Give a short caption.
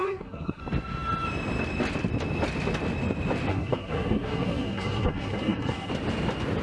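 New York City subway train.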